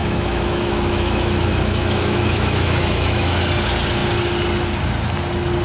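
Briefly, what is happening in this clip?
Steady engine drone with a low rumble and a held humming tone that briefly drops out several times.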